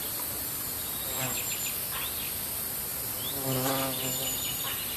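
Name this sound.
insect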